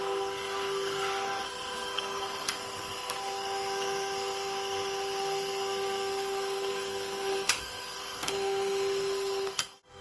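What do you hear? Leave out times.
Sfena artificial horizon's gyro running on a 115 V 400 Hz supply: a steady electric hum and whine with a strong 400 Hz tone and several higher tones, the 400 Hz tone swelling and fading.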